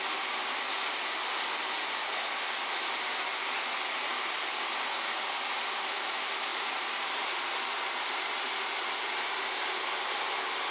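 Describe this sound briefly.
Portable table saw running steadily.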